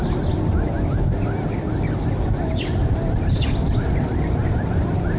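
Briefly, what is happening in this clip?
Wetland ambience: a dense chorus of short, rapid chirps from small animals.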